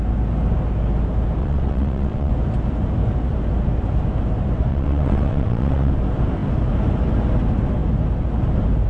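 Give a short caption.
Steady low rumble of a lorry's engine and tyres at motorway cruising speed, heard from inside the cab.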